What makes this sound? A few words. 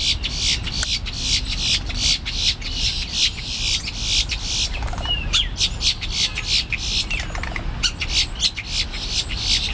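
grackle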